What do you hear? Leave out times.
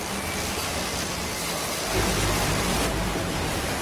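Carton conveyors and palletizer machinery running on an oil filling and packing line: a steady noisy hum.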